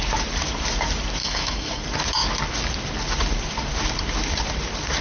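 Small clicks and taps of a compression-tester hose and its fitting being handled against the cylinder head of a diesel engine, with one sharp click about two seconds in and another near the end.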